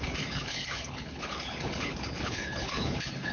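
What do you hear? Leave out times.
Industrial metal shredder's rotating cutter blades crushing alloy motorcycle wheels: continuous loud crunching, cracking and clanking of metal breaking apart.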